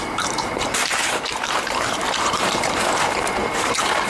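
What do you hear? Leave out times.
Close-up eating of McDonald's French fries: irregular crunching bites and chewing.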